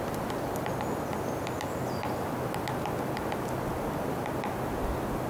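Three-toed woodpecker pecking at a dead tree trunk: about a dozen sharp, single taps at an uneven, unhurried pace rather than a drum roll, the sound of the bird chipping at wood and bark while foraging.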